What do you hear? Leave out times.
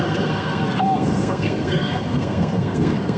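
Voices from a stand-up comedy recording, over a steady car rumble while driving.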